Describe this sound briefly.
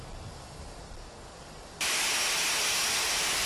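Jet engines of a twin-engine Boeing 737 airliner running as it taxis: a loud, steady rushing hiss with a faint high whine.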